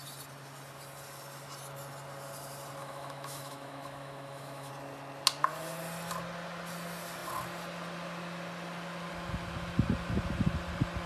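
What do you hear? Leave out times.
Small three-speed USB desk fan running with a steady motor hum.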